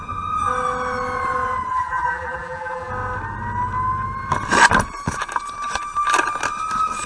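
Fire engine siren wailing, heard from inside the cab, its pitch slowly falling and rising. A steadier, lower tone sounds twice in the first half, and about four and a half seconds in there is a loud knock and rustle of the helmet camera being jostled.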